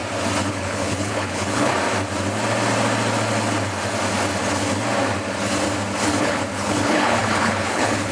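1966 Dodge Dart GT's 360 V8, bored out to 408 cubic inches, idling steadily in gear as the car creeps slowly backward.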